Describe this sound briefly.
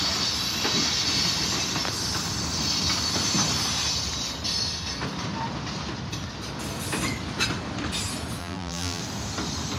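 Freight cars of a Union Pacific train rolling past: a steady rumble and hiss of steel wheels on rail, with scattered clicks and knocks from the wheels and couplers.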